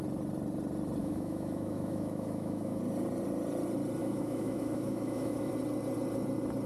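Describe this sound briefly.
Royal Enfield Himalayan 450's single-cylinder engine running at a steady cruising pace.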